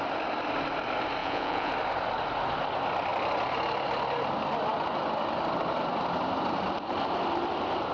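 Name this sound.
fire truck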